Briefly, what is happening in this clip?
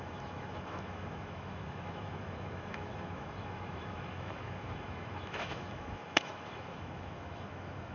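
Pitched baseballs smacking into a catcher's mitt.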